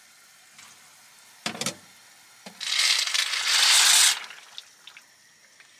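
Dry pasta spirals poured from a plastic container into a pot of water, a loud rattling rush lasting about a second and a half. A few sharp knocks of the pot lid and container come before and after.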